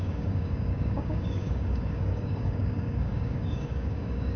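Backyard hens clucking softly as they forage, with a few short high chirps over a steady low rumble.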